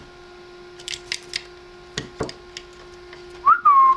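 Pet rainbow lorikeet making a few short, sharp clicks, then near the end a loud, short whistle that rises and then falls in pitch.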